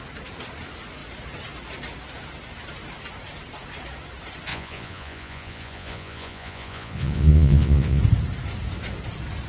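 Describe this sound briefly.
Steady rain falling.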